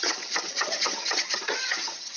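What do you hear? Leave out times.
Knives chopping fresh mustard greens on a wooden board.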